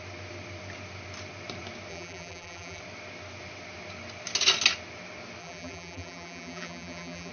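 Small plastic RC chassis parts handled by hand, with a few light clicks and a short burst of clattering a little past halfway, over a steady low hum.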